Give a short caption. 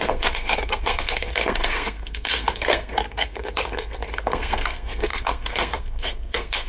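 Scissors cutting through a clear plastic blister pack: an irregular run of sharp snips and crackles of the stiff plastic.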